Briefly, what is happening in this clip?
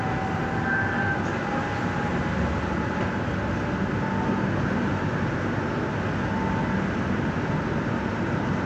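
Stuttgart Stadtbahn light-rail train running along street track, heard from inside the passenger compartment: a steady rumble of wheels on rails and running gear, with a few faint whining tones drifting in and out.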